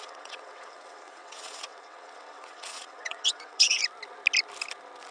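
Fast-food bag and food wrappers rustling and crinkling in short, irregular bursts as they are handled, the sharpest crinkles coming in the second half.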